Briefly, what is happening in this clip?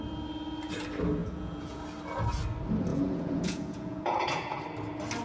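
Hydraulic CNC press brake working.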